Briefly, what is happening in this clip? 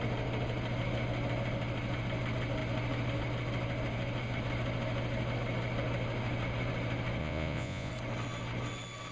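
Bandsaw running with a steady low hum while it cuts a basswood block.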